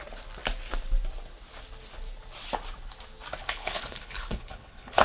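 Plastic wrapping crinkling and tearing and cardboard rustling as a Plates & Patches football card pack is unwrapped and handled, with scattered clicks and one sharp knock about four and a half seconds in.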